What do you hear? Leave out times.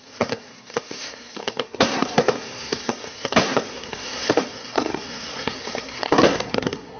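Fireworks going off in quick succession: sharp bangs and crackling bursts of aerial shells.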